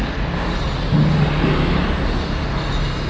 In the square, Theater performance, Traffic sound